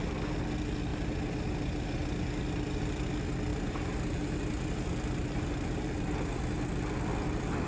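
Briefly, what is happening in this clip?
LiuGong 924E crawler excavator's diesel engine running steadily as the machine works, with a constant hum.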